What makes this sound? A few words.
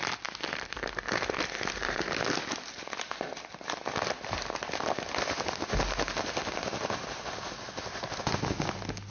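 bread crumb packet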